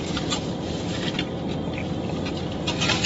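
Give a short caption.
Eating sounds: chewing and fast-food wrapper paper rustling, with scattered small clicks over a steady low background hum.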